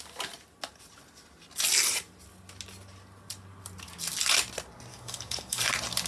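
A Panini sticker packet being torn open by hand: several sharp rips of the wrapper with crinkling between them. The loudest rip comes about halfway through.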